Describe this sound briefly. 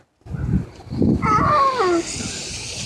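A toddler's voice: faint babbling.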